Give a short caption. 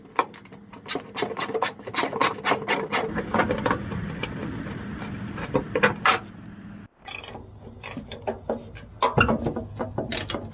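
Socket ratchet wrench clicking in several quick runs, with metal scraping, as the tractor's hood bolts are loosened.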